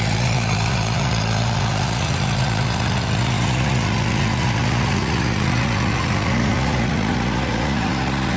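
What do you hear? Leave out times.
New Holland 3630 tractor's three-cylinder diesel engine running steadily under load while pulling a tine cultivator through dry soil.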